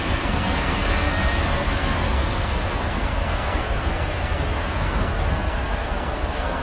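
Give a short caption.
NOHAB MY-class diesel locomotive with an EMD two-stroke V16 engine running as it passes close while shunting.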